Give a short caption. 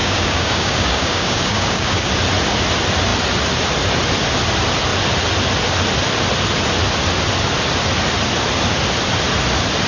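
Steady rushing of water falling from a cave roof into a pool, an even hiss with no breaks.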